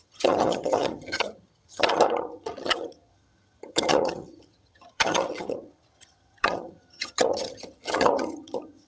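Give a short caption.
Firewood being chopped and split with an axe.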